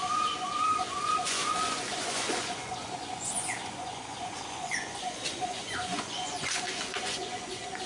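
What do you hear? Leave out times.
Birds calling.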